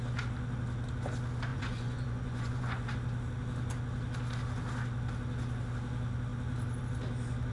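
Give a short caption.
Steady low room hum with faint, scattered rustles and clicks of paper sheets being handled and shuffled.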